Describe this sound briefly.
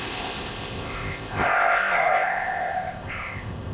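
Sheep bleating.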